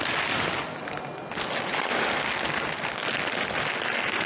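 Clear plastic bag crinkling and rustling as hands unwrap an air filter from it, easing off briefly about a second in.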